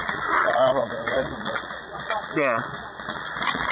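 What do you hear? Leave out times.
Airsoft guns firing.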